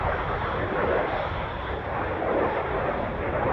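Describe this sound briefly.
F-15 jet engines running.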